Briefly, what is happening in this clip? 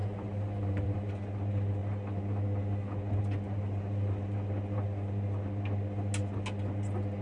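Hoover Dynamic Next front-loading washing machine in the main wash, the drum tumbling the wet load.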